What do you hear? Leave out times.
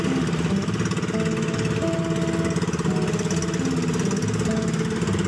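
Engine of a motorized outrigger fishing boat (bangka) running steadily at cruising speed, a loud, even drone.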